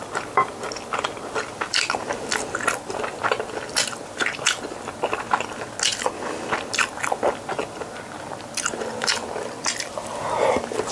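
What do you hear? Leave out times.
Close-miked eating of a Korean home-cooked meal.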